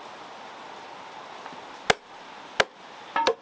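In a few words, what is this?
machete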